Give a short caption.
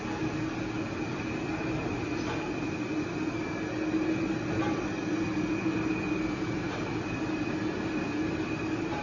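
A 40-bottle-a-minute carbonated soft drink bottling machine running: a steady mechanical hum with a few held tones and faint scattered clicks.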